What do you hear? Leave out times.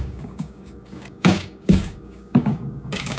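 Bags and containers of dry ingredients set down on a kitchen counter one after another: irregular knocks and thuds, with plastic packaging crinkling now and then.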